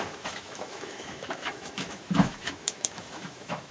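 Footsteps crunching and scuffing on loose, slippery rubble while walking down a sloping mine passage: irregular steps, with one heavier step about halfway through and a couple of sharp clicks of small stones just after.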